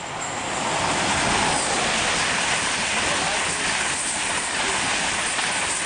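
InterCity 125 high-speed train passing close by at speed: a loud rush of air and wheels on rail that builds over the first second as it arrives, then holds steady as the carriages go past.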